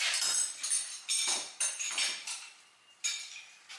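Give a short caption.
Hand tools and small metal engine parts clinking and clattering as they are handled.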